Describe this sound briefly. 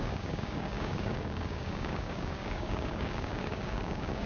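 DJI Phantom 2 quadcopter's motors and propellers whirring, heard from the camera on board, with wind rushing over the microphone.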